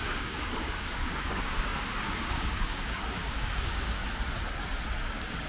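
Wind rumbling on the microphone over a steady hiss of surf breaking on a sandy beach.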